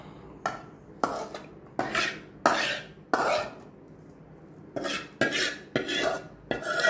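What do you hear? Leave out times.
Steel spoon scraping and knocking against a metal pan as lemon pickle is scooped out and tipped into a jar.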